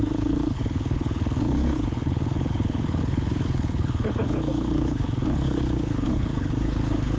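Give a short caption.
Enduro dirt bike engine running loud, its note rising and falling with the throttle as it is ridden off-road.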